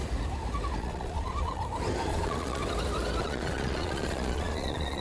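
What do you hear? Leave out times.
Radio-controlled scale crawler trucks driving over dry fallen leaves: their electric motors whine and their tyres crunch and rustle through the leaf litter.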